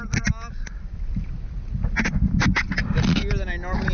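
Small sea waves slapping and splashing against a camera held at the water's surface, in a few sharp strokes. Underneath is a low rumble of wind and water on the microphone.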